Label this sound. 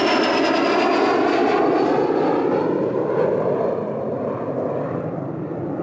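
jet aircraft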